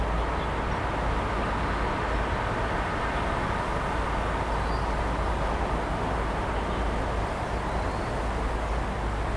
馬山三角堡, Jinsha Township - wind and the tree
Birds singing, wind and the tree
Zoom H2n MS +XY